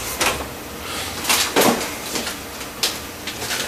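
Refrigerator door pulled open with a sharp click right at the start, then a few knocks and rattles as items on its door shelves are handled, loudest near two seconds in.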